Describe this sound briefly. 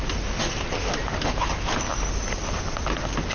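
Irregular rustles, light taps and clicks of hands handling a cardboard shipping box, with handling noise on the camera's microphone.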